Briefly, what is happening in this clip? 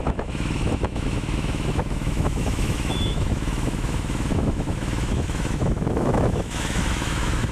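Steady engine and road noise of a moving vehicle, heard from on board, loud.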